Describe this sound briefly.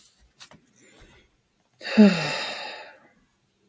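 A person sighs.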